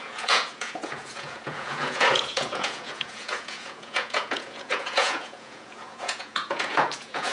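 Cardboard packaging and a small plastic case being handled: the inner sleeve sliding out of the box with scrapes and rustles, and irregular sharp clicks and taps, the loudest about half a second in and again near the middle and near the end.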